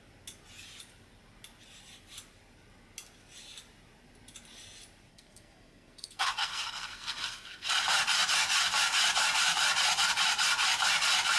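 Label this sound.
grater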